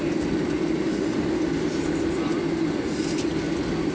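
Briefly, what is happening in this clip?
Steady, low cabin rumble inside a Boeing 737-800 as it taxis, with the engines running at taxi power and the airframe rolling along the taxiway.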